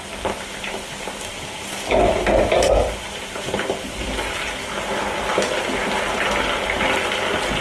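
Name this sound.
frying food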